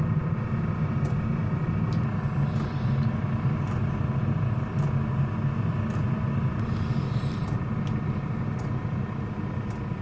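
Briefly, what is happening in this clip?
Chinese diesel air heater running steadily, a low combustion-fan hum and rumble with steady tones over it. The fuel pump's regular ticks come through, the pump's piston moving back and forth; the fuel damper fitted in the fuel line does not change this tick.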